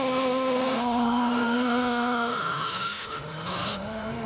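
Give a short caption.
Small two-stroke engines of large radio-controlled buggies running at high revs on gravel, the pitch climbing in steps, holding high.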